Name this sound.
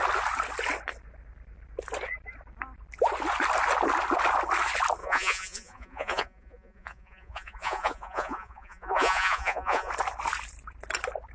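water splashing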